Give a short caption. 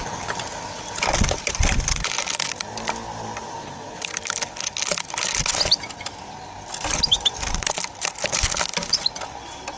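A European goldfinch moving about in a wire cage: scattered small clicks and taps of its feet and beak throughout.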